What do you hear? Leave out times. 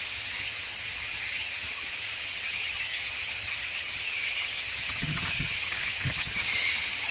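Steady, high-pitched chirring of an insect chorus in subtropical forest.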